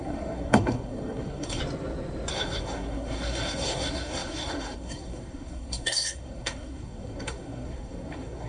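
Cookware clinking: a sharp clink about half a second in and a louder clatter about five and a half seconds in, over a steady low rumble, with a faint high whine in the middle.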